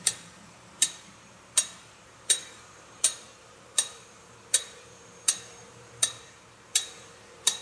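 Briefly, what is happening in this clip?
Hammer blows on a steel driver set on a valve guide in a diesel generator engine's cylinder head, driving the guide.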